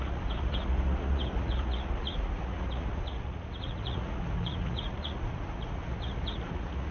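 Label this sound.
sparrow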